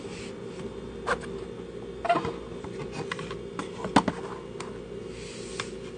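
Plastic prism glasses handled and set on a wooden tabletop: a few faint, scattered clicks and taps, the loudest about four seconds in, over a steady low hum.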